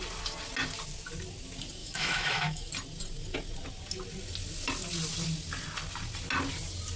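Potato papad frying in hot oil in a non-stick kadai, a steady sizzle, while metal tongs turn and lift the papad. Two sharp clicks of the tongs against the pan, about half a second in and again near the end.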